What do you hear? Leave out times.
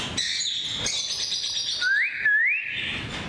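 Many parrots chirping and chattering together in a breeding room of ringnecks, lovebirds and budgerigars.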